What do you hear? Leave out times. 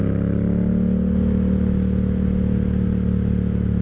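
Yamaha MT-07's 689 cc parallel-twin engine running under way.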